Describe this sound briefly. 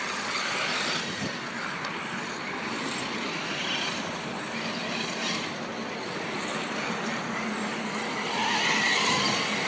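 Radio-controlled monster trucks, a Team Associated Rival among them, racing over a dirt track: their electric motors whine up and down in pitch as they accelerate and slide through turns, with tyres scrabbling and throwing dirt.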